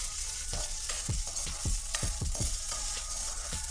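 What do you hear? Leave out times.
Chopped garlic, ginger and green chillies sizzling in hot oil in a kadai, while a metal spoon stirs them, scraping and clicking against the pan over and over.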